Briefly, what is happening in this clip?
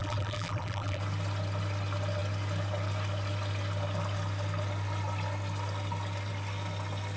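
Zanussi FL 1234/A washing machine's drain pump running with a steady hum as water rushes out of the drum. The machine is draining before its spin.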